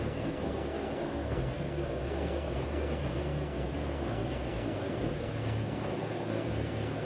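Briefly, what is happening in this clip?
Motorcycle engines running hard inside a steel-mesh Globe of Death, the engine note wavering up and down as the bikes circle the sphere.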